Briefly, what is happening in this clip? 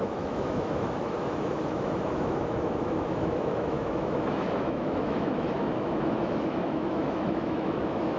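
Steady wind noise on the microphone, with a low, even rumble underneath from an eight-car electric double-deck intercity train crossing a steel truss bridge.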